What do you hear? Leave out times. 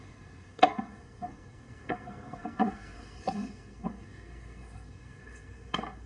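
Metal clinks and knocks as a Mazda 13B rotary engine's aluminium rotor housing is handled and lowered over the dowel pins onto the housing below: about six sharp hits with a short ring.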